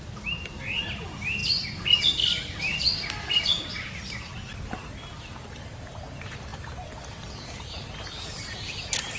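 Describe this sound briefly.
Small birds chirping.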